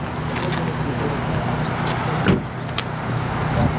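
Trunk lid of a Pontiac G6 hardtop convertible being closed, shutting with a single thump about two seconds in, with a couple of lighter clicks around it, over a steady low hum.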